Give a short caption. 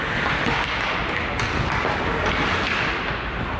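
Hockey game play.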